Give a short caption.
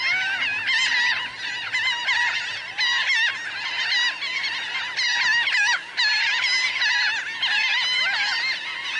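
A large flock of laughing gulls calling close up: many birds at once, dense overlapping calls with no break.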